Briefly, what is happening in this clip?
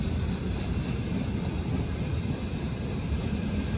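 Freight train wagons rolling steadily past on the rails.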